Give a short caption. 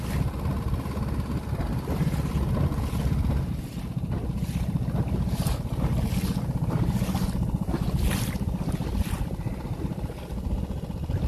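Wind on the microphone and water rushing past an inflatable Zodiac boat under way: a low steady rumble with brief hissing gusts now and then.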